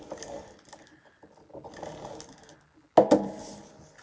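Cardstock and patterned paper being handled and shifted on a craft mat: soft rustling and small scattered clicks, then one sharp knock about three seconds in as a piece is set down.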